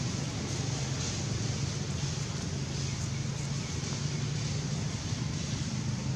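Steady outdoor background noise: a constant low rumble with a hiss over it, unchanging throughout.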